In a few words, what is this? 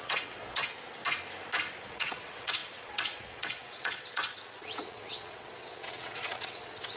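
insects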